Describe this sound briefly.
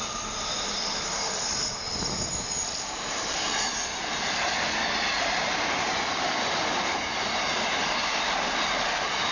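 Container wagons of a freight train rolling past at speed: a steady rumble and roar of steel wheels on rail, with brief high wheel squeals now and then.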